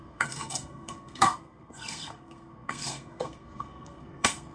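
Spoon stirring marinated chicken wings in a stainless steel mixing bowl: a handful of sharp clinks of spoon on metal bowl, the loudest about one and a half seconds in and again near the end, with softer scraping between them.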